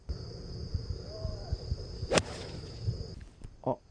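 A golf club striking a ball: one sharp crack a little past halfway, over a steady high-pitched buzz and a low rumble of wind.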